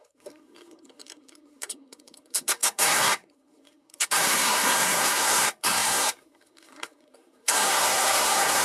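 Cordless impact wrench hammering in bursts of up to about a second and a half on the crankshaft pulley bolt of a GMC Acadia 3.6L V6, working the tight crank bolt loose.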